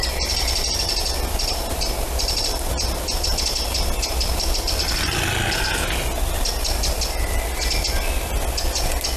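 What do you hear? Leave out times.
Forest ambience through a trail camera's microphone: a steady low rumble under a high, fast-pulsing trill that comes and goes, with faint bird chirps.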